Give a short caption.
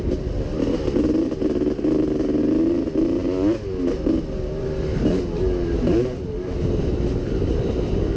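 Pre-1990 Yamaha YZ250 two-stroke motocross bike ridden hard on a dirt track, heard from the rider's point of view. The engine pitch keeps rising and falling with throttle and gear changes, with a few brief drops where the throttle is shut off.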